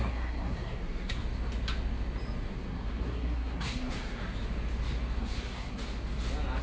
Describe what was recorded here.
In convenience stores, The weather is very hot, Binaural recordings